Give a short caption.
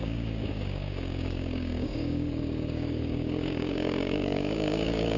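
BMW R1150GS's boxer-twin engine through an aftermarket FF Fresco exhaust, pulling the bike up a gravel track, its note rising and falling several times with the throttle.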